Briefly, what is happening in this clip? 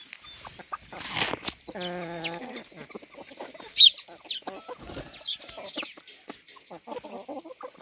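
A flock of chickens clucking as they forage, with many short scattered calls.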